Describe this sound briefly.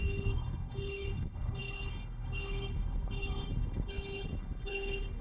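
JCB 3DX backhoe loader's diesel engine running under load.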